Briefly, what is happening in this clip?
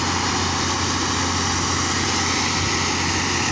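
Combine harvester running steadily and loudly.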